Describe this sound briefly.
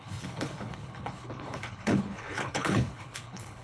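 Long flexible drain-cleaning shaft being coiled by hand, its loops rubbing and knocking together in about seven brief, irregular scraping clatters, over a faint steady hum.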